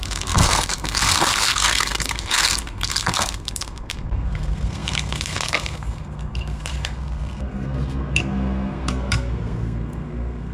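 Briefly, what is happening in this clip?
A small cardboard box and its paper packaging being opened.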